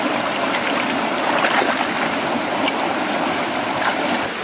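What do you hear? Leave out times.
Shallow rocky forest stream flowing over stones: a steady rush of water.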